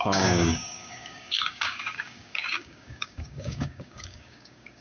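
A short breathy vocal sound near the start, followed by scattered faint clicks and small taps.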